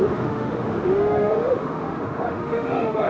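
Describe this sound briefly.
Boat outboard motors running steadily, with indistinct voices of people nearby.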